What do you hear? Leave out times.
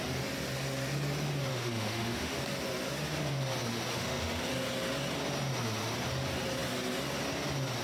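Vax Commercial VCU-03C bagged upright vacuum cleaner running on carpet.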